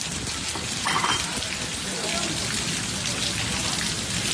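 Heavy rain pouring down as a steady dense hiss of drops striking the ground and nearby surfaces. A brief sharp sound stands out about a second in.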